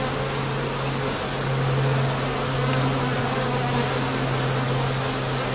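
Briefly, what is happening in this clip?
A honeybee colony buzzing in a steady low hum from a hive opened for frame inspection, swelling and easing a little.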